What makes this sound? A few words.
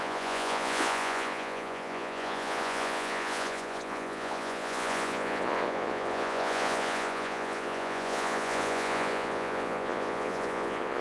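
sea waves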